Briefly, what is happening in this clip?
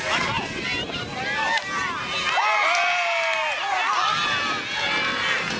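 Many high-pitched young voices shouting and calling over one another: baseball players and their team calling out on the field and from the bench.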